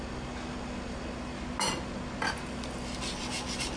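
A single sharp clink about one and a half seconds in, with a softer knock just after, then quiet scraping of a wire whisk stirring pancake batter in a plastic bowl.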